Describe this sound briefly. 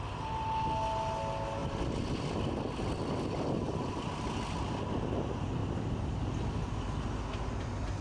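Alsthom diesel locomotive running as it moves slowly through the station yard.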